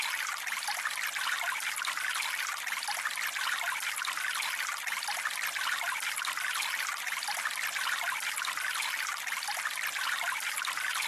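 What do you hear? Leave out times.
Gently flowing water, a steady trickle that runs on without pauses.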